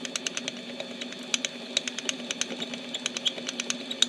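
Mini metal lathe running while it hobs a bolt: a steady motor hum under rapid, irregular sharp clicks and rattles as the machine vibrates during the cut.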